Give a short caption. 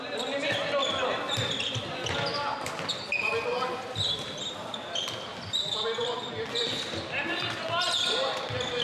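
Floorball game sound in a large sports hall: players and spectators calling and shouting indistinctly, over frequent sharp clacks of plastic sticks and the hollow ball on the hall floor.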